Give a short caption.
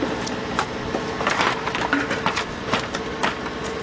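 Crisp fried snack pieces clattering into a metal chute on a steel tray, with metal tongs clicking and scraping against the steel, in a run of short crunchy rattles. A steady hum runs underneath.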